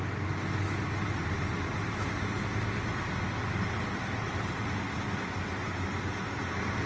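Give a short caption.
Engine and road noise heard from inside a moving vehicle. A steady low engine drone shifts in pitch as the speed changes.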